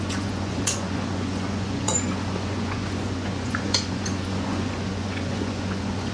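Metal fork and spoon clinking against a plate as noodles are tossed and lifted: several sharp clinks, the loudest about a second in and about four seconds in. A steady low hum runs underneath.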